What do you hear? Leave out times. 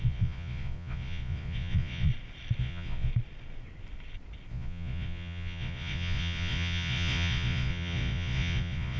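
Skis sliding and carving over snow at speed, with wind rushing over the helmet camera's microphone.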